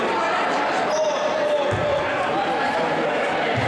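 Gymnasium crowd murmur with distant voices, and two dull thumps of a basketball bouncing on the hardwood floor, one about halfway through and one near the end.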